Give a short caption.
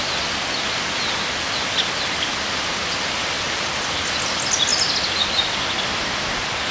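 Steady rush of a river under songbirds singing in short, high-pitched bouts of chirping phrases.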